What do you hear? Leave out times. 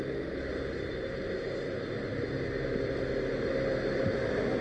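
Steady rumbling noise of a small vehicle rolling along a sidewalk.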